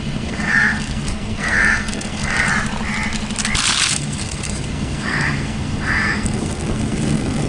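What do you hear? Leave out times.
Dry coconut palm fronds rustling and crackling in loud bursts as they are handled and set alight.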